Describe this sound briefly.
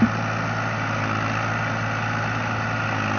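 Eicher tractor's diesel engine running steadily at a low, even speed, with the tractor stuck in mud.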